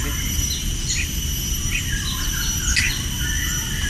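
Riverside ambience: scattered short bird chirps over a steady high-pitched insect drone and a low background rumble.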